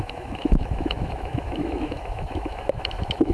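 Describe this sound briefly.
Water sloshing and gurgling over an underwater camera, with scattered sharp clicks.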